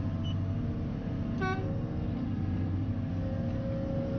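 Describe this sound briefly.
CAT 994 wheel loader's V16 diesel engine running steadily under load, heard inside the cab as a loud, constant low drone.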